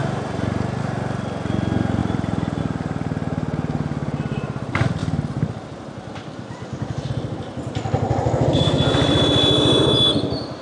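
Motorcycle engine running under way, with a rapid, even pulse; it eases off about halfway through and picks up again near the end. A thin high steady tone sounds for about a second and a half near the end.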